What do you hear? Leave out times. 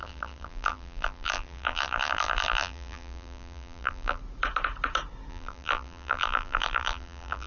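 Typing on a Verne custom mechanical keyboard fitted with lubed Durock Alpaca linear switches and GMK keycaps.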